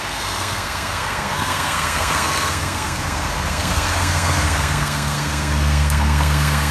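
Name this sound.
vehicle engine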